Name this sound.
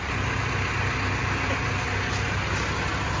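tractor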